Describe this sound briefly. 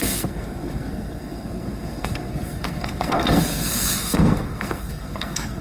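A window sash being worked by hand.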